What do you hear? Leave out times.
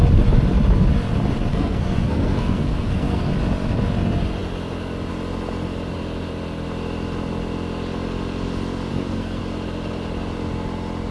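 Motorcycle engine running while riding, with a steady engine note.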